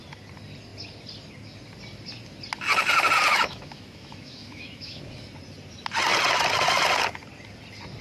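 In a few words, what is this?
toy truck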